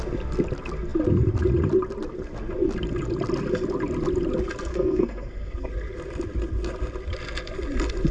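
Muffled underwater sound through an action camera held under water: continuous bubbling and gurgling over a low rumble, with scattered small clicks.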